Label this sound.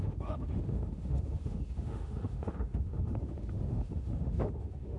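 wind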